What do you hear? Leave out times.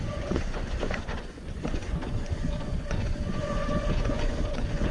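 Mountain bike riding fast down a rough, technical downhill trail: a steady rumble of wind on the microphone and tyres over roots and rocks, with frequent knocks and rattles from the bumps. Several times the disc brakes squeal briefly as the rider brakes.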